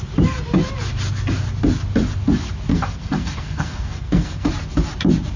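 Uneven series of light knocks with rubbing on wood, about three a second, in a small room.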